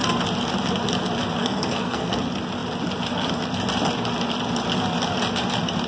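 HO scale model freight cars rolling past on the track: a steady rolling hiss with light, irregular clicking from the wheels on the rails, over a faint steady hum.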